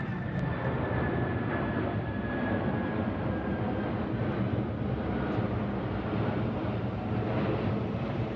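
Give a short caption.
Jet airliner flying low overhead.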